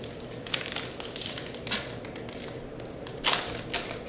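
Foil trading-card pack wrapper crinkling as it is picked up and handled, then torn open, in irregular crackling bursts; the loudest tear comes about three and a half seconds in.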